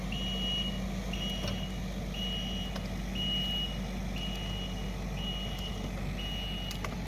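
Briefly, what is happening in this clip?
Kubota SVL90 compact track loader's four-cylinder diesel engine running.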